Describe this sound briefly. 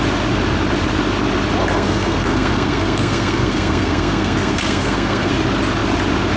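Table tennis ball clicking off paddles and the table at scattered moments in play, over a steady hum of room noise.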